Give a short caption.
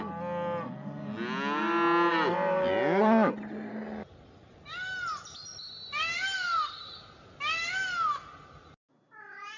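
A string of animal calls.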